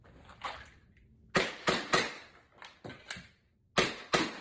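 Glock 19X pistol shots in a small room: a run of sharp cracks, the loudest in two quick strings of three about two seconds apart, with lighter cracks before and between them.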